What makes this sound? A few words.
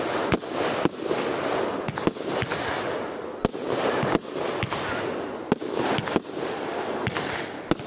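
fireworks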